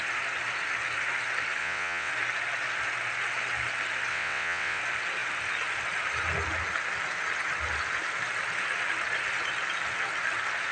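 Pechay and sardine soup boiling in a pan: a steady bubbling hiss, with a couple of soft low thumps partway through. It cuts off abruptly near the end.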